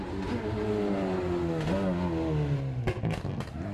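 Citroën DS3 rally car's engine coming off the throttle, its note falling steadily as it slows into a corner. A few sharp cracks come about three seconds in, then the engine note starts to rise again as it powers out.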